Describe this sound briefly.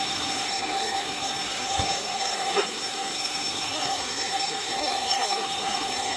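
Corded stick vacuum cleaner running steadily as its powered floor head is pushed over carpet, the motor giving a constant whine over the rush of suction.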